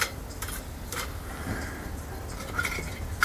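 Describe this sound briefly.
Light metal clinks and scrapes as a fork works at the brass alcohol burner inside a stainless steel Solo Stove.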